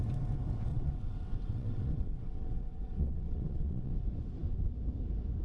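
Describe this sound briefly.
Fendt 828 tractor engine running under load, a low rumble half buried under heavy wind buffeting on the microphone.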